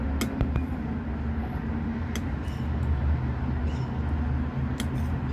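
Spoon and fork clinking against a plate while eating: a quick cluster of sharp clicks under half a second in, then single clicks near the middle and about four and a half seconds in, over a steady low hum.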